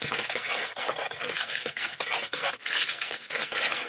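A whisk scraping and swishing through dry bath bomb powder in a bowl in quick continuous strokes, mixing blue lake colorant into the powder.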